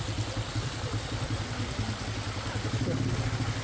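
A vehicle engine idling steadily, with a brief swell about two and a half seconds in.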